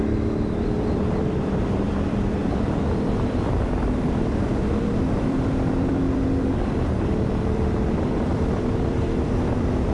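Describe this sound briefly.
Ducati Hypermotard 950's L-twin engine pulling away.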